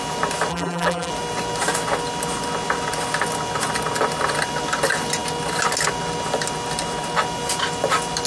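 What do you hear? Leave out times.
Small metallic clicks, taps and scrapes as a hex wrench works the panel screws out of the ULN-2's metal case.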